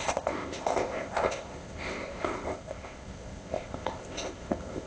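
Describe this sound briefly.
Crisp pretzel sticks being bitten and chewed several at a time.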